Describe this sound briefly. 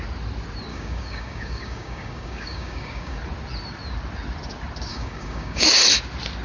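A small bird chirping over and over in short falling notes, over a low steady rumble.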